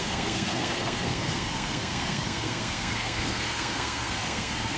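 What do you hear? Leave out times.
Gaocheng GC-RS3 2300 W electric pressure washer spraying a high-pressure jet of water onto a truck's metal radiator and frame: a steady, loud hiss of spray hitting metal.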